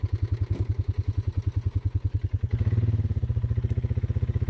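Engine of a trail vehicle chugging at low revs with a slow, even pulse. About three seconds in the revs pick up a little and it runs smoother and slightly louder.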